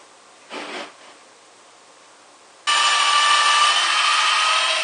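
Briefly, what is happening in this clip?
Cordless drill running into pine wood.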